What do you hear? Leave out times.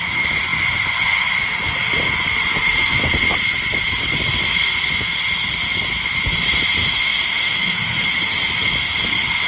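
F-16 Fighting Falcon jet engine noise: a steady rushing roar with a continuous high-pitched whine.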